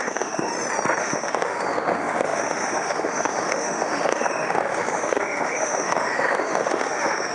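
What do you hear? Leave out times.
Dense, unbroken crackle of city-wide fireworks: countless firecrackers and rocket bangs going off without pause.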